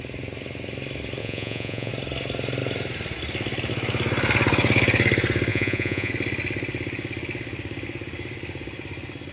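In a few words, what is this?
motorcycle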